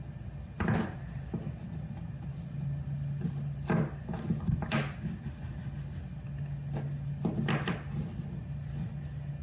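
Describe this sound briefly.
Small cut walnut blocks being set down and shuffled into a row on a wooden workbench: light wooden knocks and clacks, about eight of them at irregular intervals, over a steady low hum.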